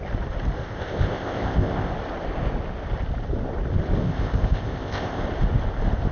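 Wind buffeting the microphone over the wash of small sea waves breaking across ice-covered stones at the shoreline, rising and falling in gusts.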